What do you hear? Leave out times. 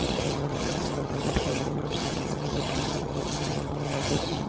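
Snow angel being made.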